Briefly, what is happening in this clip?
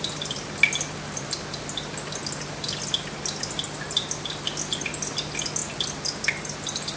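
Aquarium water trickling, with many small irregular drips and splashes over a steady low hum.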